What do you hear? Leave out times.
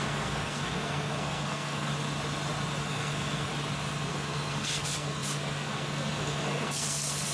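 Steady low diesel-like drone from a radio-controlled Mercedes-Benz Actros 8x8 tipper truck's engine sound module as it crawls through sand, over the chatter of voices.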